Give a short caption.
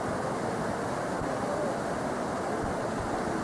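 Fireworks display: repeated booms over a continuous dull rumble, muffled, with no high end.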